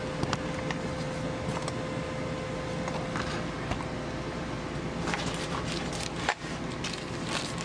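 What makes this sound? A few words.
air conditioner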